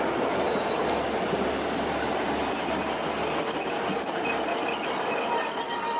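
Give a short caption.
Transport for Wales Class 150 Sprinter diesel multiple unit running into the platform, its rumble growing louder as it draws alongside.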